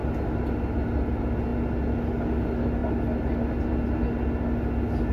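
Steady engine rumble heard from inside a bus, with a constant low drone and no sharp events.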